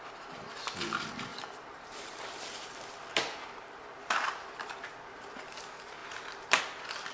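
Small boxes of bolt hardware being handled on a workbench: faint rustling, with three sharp clicks a second or more apart.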